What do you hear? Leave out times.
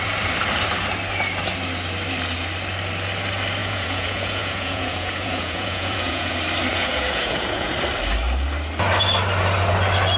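Heavy diesel earthmoving machinery running steadily, with scattered clanks and rattles.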